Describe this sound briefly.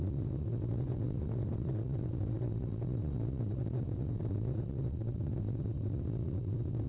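Steady, loud, low rumbling noise picked up by an outdoor camera microphone, with a faint steady high whine above it.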